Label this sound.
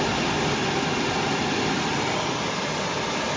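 noise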